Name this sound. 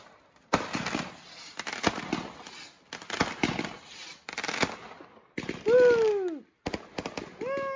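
fireworks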